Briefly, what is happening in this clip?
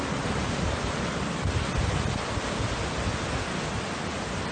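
Sea waves breaking and washing over shoreline rocks, a steady rushing noise, with wind rumbling on the microphone.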